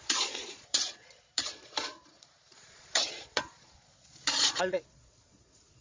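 Long-handled metal spatula scraping and stirring scrambled egg and cabbage in a large iron kadai: rough scrapes at uneven intervals, about one a second, with a couple of sharp clinks of metal on the pan, over a low sizzle of frying.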